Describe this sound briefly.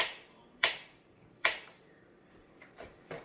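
Kitchen knife chopping through a stick of butter onto a plastic cutting board.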